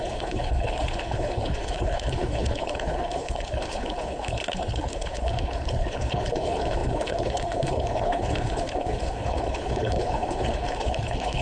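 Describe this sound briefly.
Underwater ambience picked up by a GoPro in its waterproof housing: a steady muffled rumble and hiss of water.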